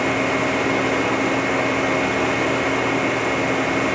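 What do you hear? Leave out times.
Lucas model 41 horizontal boring mill running steadily: an even hum with a constant high whine over it, unchanging throughout.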